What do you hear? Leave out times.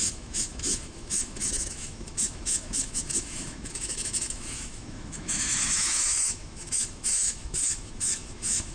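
Sharpie permanent marker's felt tip drawing on paper.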